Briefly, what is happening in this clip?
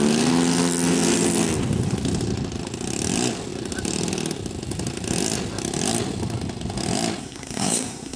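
A model airplane's Saito FA-62 four-stroke glow engine running under changing throttle. Its pitch rises and falls.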